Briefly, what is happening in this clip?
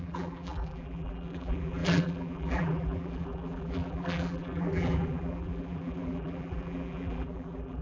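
Metal parts and tools knocking and clanking a few times as the bumper brackets are handled.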